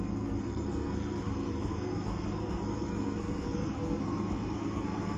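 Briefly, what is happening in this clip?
Heavy diesel engine of a Kirovets K-702 wheeled dozer running under load as it pushes sand, its pitch wavering up and down with a short climb before dropping quieter.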